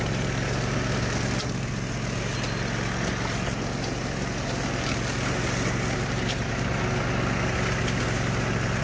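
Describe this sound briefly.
Swisher Brush King tow-behind rough-cut mower running steadily, its Kawasaki engine and spinning blade cutting through brush and tall grass, over the engine of the subcompact tractor towing it.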